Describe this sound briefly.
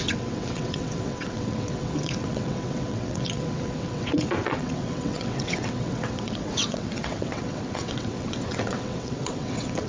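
Close-miked eating: crunching bites and chewing of fried chicken and chicken nuggets, as irregular clicks and crunches.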